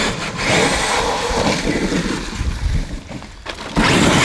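Traxxas X-Maxx electric RC monster truck driving on gravel, its tyres crunching over the stones as its motor runs. The sound jumps louder about four seconds in as the truck comes close.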